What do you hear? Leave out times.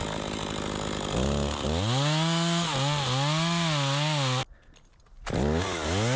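Two-stroke chainsaw running in an oak, cutting wood: its engine revs up and falls back several times, with steadier stretches at high revs under load between.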